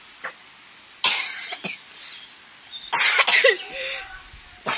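A person coughing, three loud bouts about two seconds apart, some with a second short cough straight after.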